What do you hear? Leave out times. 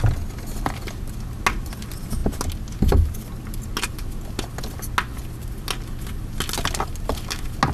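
Dried gym chalk heart (plain BSN chalk set with water) being crushed by hand, crumbling with many irregular sharp cracks and crisp crunches.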